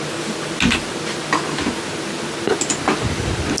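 A few faint, irregularly spaced clicks from a computer keyboard and mouse, the loudest a quick pair about a second in.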